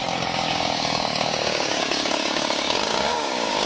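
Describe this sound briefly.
Stihl MS 381 two-stroke chainsaw cutting through a teak log, its engine speed sagging and recovering again and again as the chain bites into the wood.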